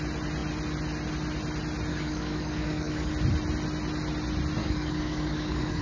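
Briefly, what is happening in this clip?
Truck-mounted crane's engine running steadily with a constant low hum while the crane holds and slews a hot tub on its hook. A few short knocks are heard now and then.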